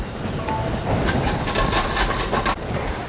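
A carrot being grated on a metal box grater: a quick run of faint scraping strokes, about five a second, that stops a little before three seconds in.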